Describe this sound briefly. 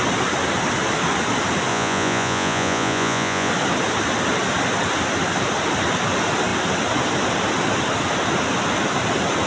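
River rapids rushing steadily over and between boulders, a constant roar of white water.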